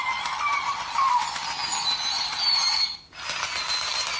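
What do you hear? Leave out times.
Walking, talking plush hamster toys: a fast clicking rattle from their motorised walking gears, mixed with a high-pitched voice replaying the recorded words.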